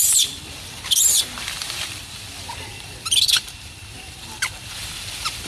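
Baby long-tailed macaques crying: three brief, very high-pitched squeals in the first few seconds, then a longer, lower wailing cry near the end.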